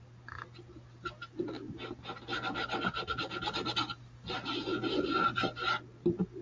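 Small paintbrush scrubbed rapidly back and forth over a painted cardboard box, a dry scratchy rubbing. The strokes come in two quick spells with a short pause about three and a half seconds in.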